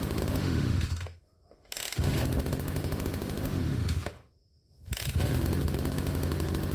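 Kioritz GE3400 brush cutter's 34cc two-stroke engine being pull-started again and again: it runs, winds down with falling pitch and stops about half a second in, catches again at once on a short pull, stops again after a couple of seconds and restarts near the end. Each start comes on the first short pull, before the cord is even pulled straight: a warm engine that starts easily.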